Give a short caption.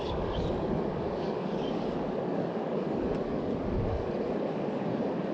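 Clear river water flowing over a shallow stony bed: a steady, even rush.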